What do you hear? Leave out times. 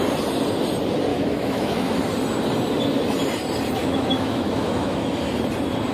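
CSX intermodal freight train, its trailers and stacked containers rolling past at speed. The wheels on the rails make a steady, unbroken rolling noise.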